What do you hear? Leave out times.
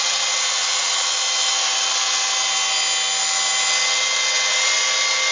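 Makita DSP601 18Vx2 (36 V) brushless cordless plunge track saw running and cutting along its guide rail, a steady high motor whine over the cutting noise.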